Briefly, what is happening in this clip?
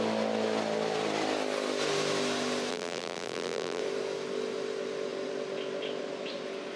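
A motor vehicle driving past.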